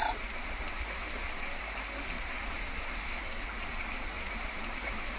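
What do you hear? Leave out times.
Satin bowerbird giving short, harsh, buzzy calls in two pairs.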